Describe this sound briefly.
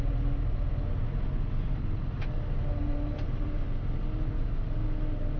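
John Deere tractor's diesel engine running steadily under light load while the tractor drives, heard from inside the cab as a continuous low rumble.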